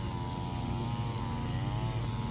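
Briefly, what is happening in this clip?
Gas string trimmer running while cutting tall, overgrown grass, its engine pitch wavering up and down as it is throttled, over a steady lower engine drone.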